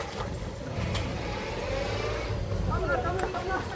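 An ambulance van's engine running as it drives slowly along a dirt road, with people talking nearby near the end.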